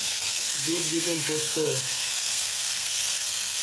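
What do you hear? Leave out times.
Pointed gourd (potol) pieces cooking in milk and oil in a pan, sizzling steadily as the milk cooks down and thickens.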